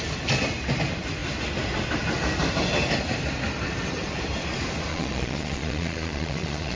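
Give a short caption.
Railroad train passing close by.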